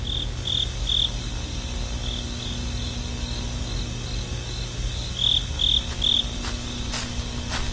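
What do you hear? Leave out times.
Crickets chirping in short pulses, three or four at a time, over a low steady hum.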